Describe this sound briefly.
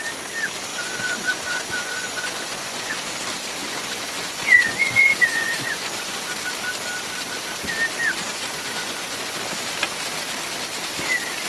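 Night insects keep up a steady high shrill.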